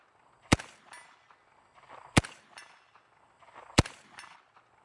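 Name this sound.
pistol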